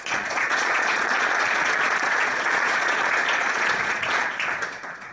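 Audience applauding, starting all at once and fading out near the end.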